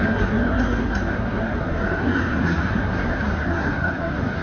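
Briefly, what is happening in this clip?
GBRf Class 69 diesel-electric locomotive pulling away from a stand running light.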